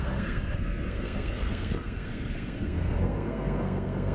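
Street traffic: a motor vehicle's engine running close by, a steady low rumble.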